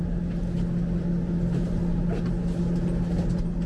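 Streetcar running, heard as one steady electrical hum over a low rumble.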